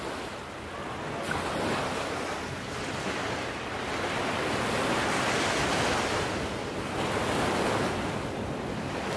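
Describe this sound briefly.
Ocean surf breaking against sea cliffs, a steady wash that swells and falls back in slow surges.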